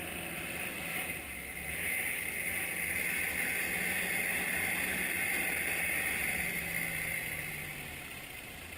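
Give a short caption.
Nissan Terrano's 2.7-litre TD27 turbo-diesel four-cylinder revving up and down as the 4WD is slid around.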